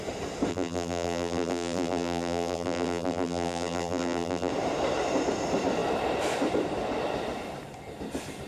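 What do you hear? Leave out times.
JNR Class C11 steam tank locomotive standing with a steady steam hiss and occasional sharp knocks.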